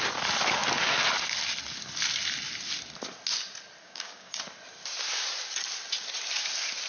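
Snow crunching in uneven bursts, with two sharp cracks near the middle.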